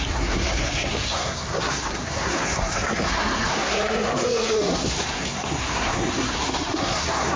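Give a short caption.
Shallow river water splashing and sloshing as people wade through it, with a constant rumble of wind on the microphone.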